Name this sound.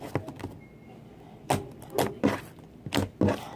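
slime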